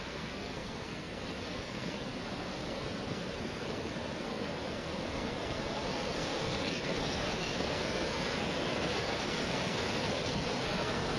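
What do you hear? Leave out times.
Heavy storm surf, 7 to 10 foot waves thrown up by a distant hurricane, breaking in and around a pier's pilings.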